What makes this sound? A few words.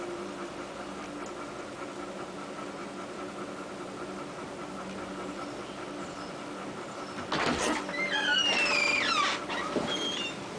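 swimming dogs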